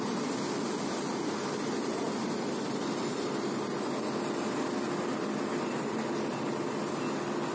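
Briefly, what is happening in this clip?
Heavy construction machinery engine running steadily.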